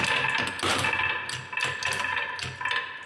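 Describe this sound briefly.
Many small balls rolling and clattering down wooden marble-run tracks, a dense rattle of clicks that comes in several waves with short lulls.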